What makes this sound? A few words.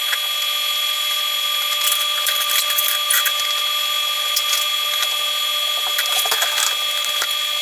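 welder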